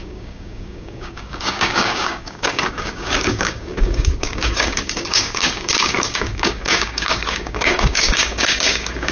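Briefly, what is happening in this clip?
Clear plastic packaging crinkling and crackling in the hands as a small toy is unwrapped.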